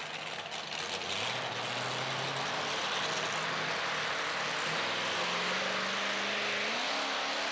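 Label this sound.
truck engine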